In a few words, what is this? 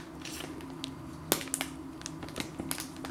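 plastic packet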